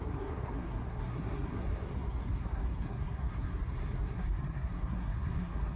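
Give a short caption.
2016 Dodge Charger SRT 392's 6.4-litre HEMI V8 with the mufflers deleted, heard from inside the cabin while driving. The exhaust note holds steady between three bursts of acceleration, when the engine note climbs.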